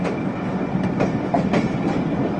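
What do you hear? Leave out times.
Passenger coaches of the Jaffar Express, a Pakistan Railways express, running along the track: a steady rumble with the wheels clicking and clattering over the rails, heard from a carriage window.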